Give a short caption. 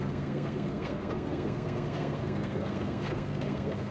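Large Duvant stationary engine running slowly.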